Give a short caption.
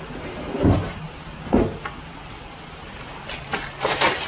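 Cardboard box and packaging being handled: a few sharp knocks and thumps.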